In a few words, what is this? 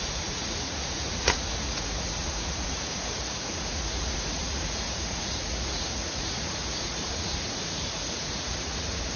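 slingshot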